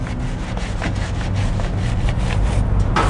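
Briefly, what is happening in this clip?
Nylon-bristled wheel brush scrubbing a wet, soapy truck wheel: a continuous rough rubbing made up of many irregular scratchy strokes, over a steady low hum.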